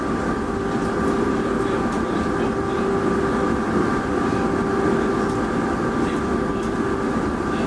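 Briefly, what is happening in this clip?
Stationary X10 electric commuter train heard from inside the carriage: its onboard equipment hums steadily, with a few steady whining tones over a low rumble.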